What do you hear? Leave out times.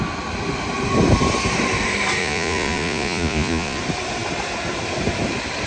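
A long intermodal freight train carrying semi-trailers on pocket wagons runs through at speed, its wheels clattering rhythmically over the rail joints.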